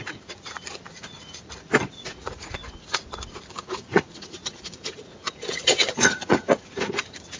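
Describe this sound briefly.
Hand tools and metal lamp parts clinking and knocking on a plywood worktable as a table lamp is taken apart for scrap.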